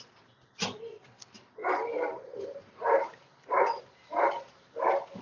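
A dog barking repeatedly at a steady pace, about one bark every two-thirds of a second, heard over a video call's audio. A sharp click comes about a second in.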